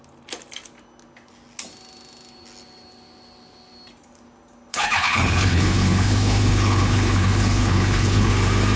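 2015 Yamaha FJR1300's inline-four engine started from cold. After two sharp clicks, the starter cranks briefly about five seconds in, the engine catches at once and settles into a steady idle, left running to warm the oil to about 60 °C.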